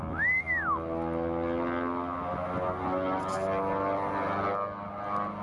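Beechcraft Twin Beech (Model 18) on a low pass, its two Pratt & Whitney R-985 radial engines and propellers giving a steady, loud drone as it approaches. A short tone rises and falls about half a second in.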